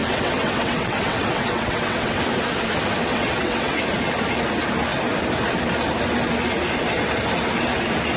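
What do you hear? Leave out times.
MIG welding arc running continuously as a bead is laid, an even hiss, powered by a Multipro MIG-MAG 350H welding machine.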